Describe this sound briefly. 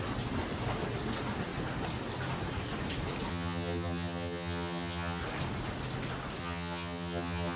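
Steady rain falling, an even hiss dotted with the sharp ticks of single drops hitting a surface.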